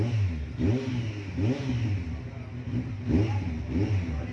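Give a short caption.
Kawasaki Z1000 inline-four engine revved in quick, repeated throttle blips through an aftermarket mid pipe and blue-tipped slip-on muffler. The pitch rises and falls with each blip, over a steady idle.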